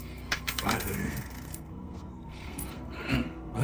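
Coins clinking, with a few sharp clinks in the first second, over a low steady drone. A louder swell rises near the end.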